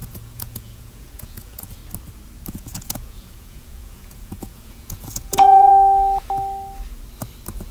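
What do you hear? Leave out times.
Low steady room hum with small scattered clicks and knocks.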